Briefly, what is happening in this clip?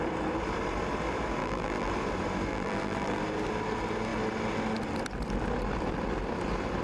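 Sport modified dirt-track race car's V8 engine heard from inside the cockpit, running hard at racing speed, its pitch repeatedly rising and falling as the car goes round the laps.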